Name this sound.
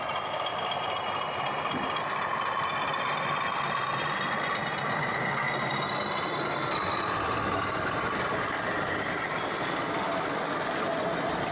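model train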